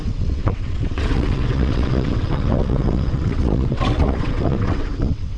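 Wind rushing over an action camera's microphone on a mountain bike rolling fast down a gravel trail: a steady, heavy low rumble, with scattered short clicks and rattles from the tyres and bike over the loose surface.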